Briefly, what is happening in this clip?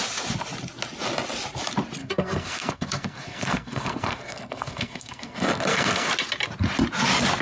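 Cardboard packaging being handled: irregular scraping, rubbing and rustling as a toy train set's box is worked out of a cardboard carton and opened, with a few short pauses.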